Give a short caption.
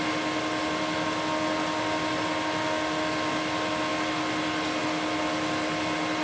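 Water boiling in a metal can heated by a homemade induction heater: a steady bubbling hiss over an even electrical hum made of several fixed tones.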